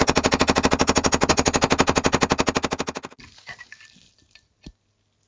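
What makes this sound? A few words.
pin punch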